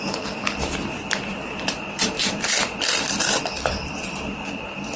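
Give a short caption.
Thin white paper being torn and crinkled by hand as a small folded paper packet is opened.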